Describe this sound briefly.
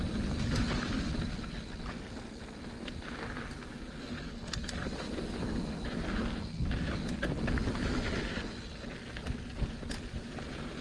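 Mountain bike riding down a dirt flow trail: tyres rolling over dirt and gravel with wind rumbling on the microphone, and scattered sharp clicks and knocks from the bike over the terrain.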